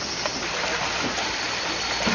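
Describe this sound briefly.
Steady rush of a mountain river running through a wooded gorge.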